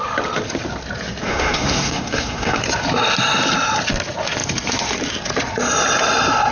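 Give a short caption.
Metal clinks, sharp clicks and scraping of hand tools and a wrench in an engine bay as a serpentine belt is worked back onto its pulleys and tensioner.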